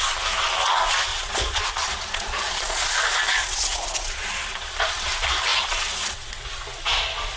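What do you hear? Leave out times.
Soft, irregular rustles and small handling sounds, paper and clothing being moved, over a low steady hum.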